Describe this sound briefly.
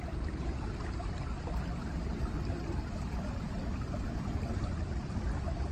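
Small woodland stream, a steady rush of water splashing over a little cascade.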